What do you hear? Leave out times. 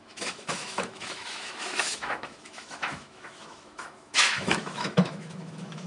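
The plastic paper guide of an HP Smart Tank 5101's rear input tray slides and clicks into place as paper rustles against it.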